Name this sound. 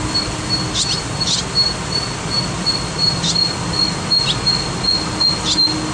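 animal calls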